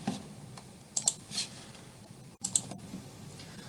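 A few faint computer mouse clicks over near silence: a pair about a second in and another pair near three seconds.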